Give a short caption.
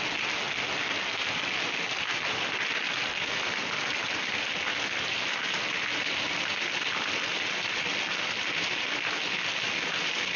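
Heavy rain falling steadily, with rainwater pouring from a roof drainpipe.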